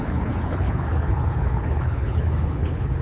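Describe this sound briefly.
City street background noise, a steady low rumble.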